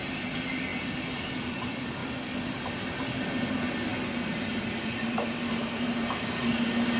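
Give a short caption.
Locomotive-hauled passenger train rolling past, its coaches' wheels rumbling and clattering on the rails, with a steady whine over it throughout.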